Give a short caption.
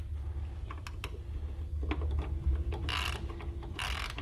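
Ratchet wrench tightening the mounting bolts of a new fuel transfer pump.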